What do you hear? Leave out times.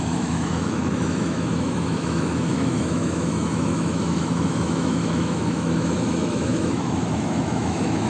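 Yanmar AW70GV combine harvester running steadily under load as it cuts and threshes rice, its diesel engine and machinery giving an even drone.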